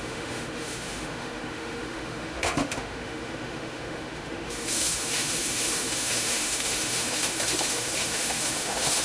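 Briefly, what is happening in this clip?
A stainless steel pot scrubbed with a sponge in a kitchen sink, with a few sharp knocks.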